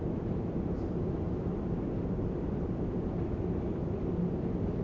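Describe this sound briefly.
Metro escalator running: a loud, steady mechanical rumble with a low, even hum that holds without a break.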